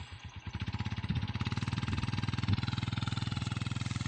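Motorcycle engine running steadily with a rapid, even exhaust beat that grows louder about a second in.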